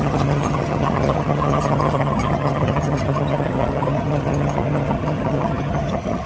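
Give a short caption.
Heavy diesel engines of earthmoving machinery (bulldozer and dump trucks) running steadily under work.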